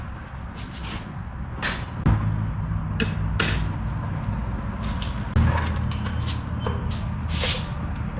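Knocks and clanks of a steel go-kart frame and its wheels being handled and shifted, with rustling and shuffling between. The loudest knocks come about two, three and a half and five and a half seconds in, and the first and last of these are each followed by a low hum lasting a second or two.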